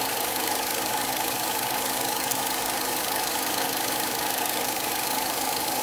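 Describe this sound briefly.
Volkswagen Saveiro Cross engine idling steadily with a misfire. The cause is the number 2 spark plug wire leaking current (flash-over).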